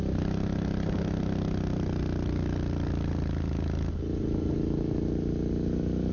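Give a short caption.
Royal Enfield Interceptor 650's parallel-twin engine heard from the saddle while riding.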